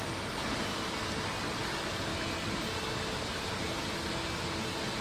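Steady rush of a rocky mountain stream's flowing water.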